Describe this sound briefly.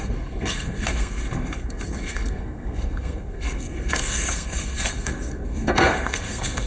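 A book's paper dust jacket and a roll of clear plastic covering film being handled on a table: rustling and sliding with scattered sharp taps and knocks.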